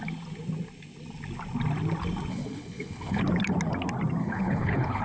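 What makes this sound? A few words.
diver bubbles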